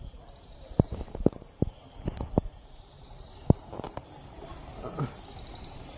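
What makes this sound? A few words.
pops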